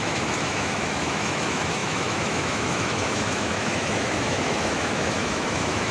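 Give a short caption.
Heavy rain pouring steadily onto a flooded yard.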